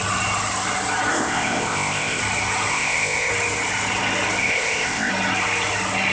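Excavator's diesel engine running steadily, heard from the operator's seat, with a constant low hum and a broad hiss above it.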